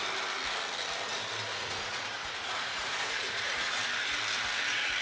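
Spin Master Paw Patrol Adventure Bay Railway battery-powered toy locomotive running on its plastic track, its small motor whirring steadily, with a regular light clicking about twice a second.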